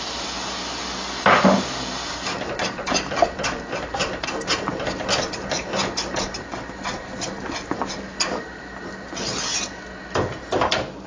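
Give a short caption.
Small metal wire whisk scraping and clicking against a nonstick frying pan as it stirs a thick acorn-starch batter cooking into acorn jelly.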